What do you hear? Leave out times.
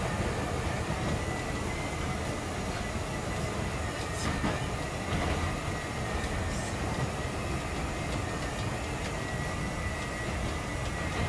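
Chicago 'L' train car running along elevated track, heard from inside: a steady low rumble with a wavering high whine over it and a few sharp clicks.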